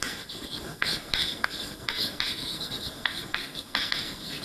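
Chalk tapping and scratching on a chalkboard as a heading is written by hand: sharp, irregular taps, about two or three a second, with faint scraping between them.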